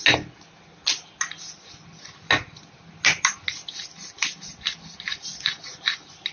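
Wooden rolling pin rolling out dough on a marble counter: a run of irregular sharp clicks and knocks as the pin is pushed back and forth, with a few louder knocks.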